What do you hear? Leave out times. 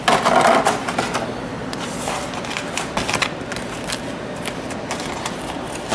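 Intermittent clattering and crinkling of disposable aluminium foil loaf pans and baked cakes being handled on a countertop, in short irregular bursts.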